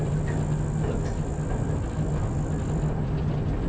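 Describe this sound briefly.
TEM2 diesel shunting locomotive running under way with a train of empty open wagons: a steady low engine rumble.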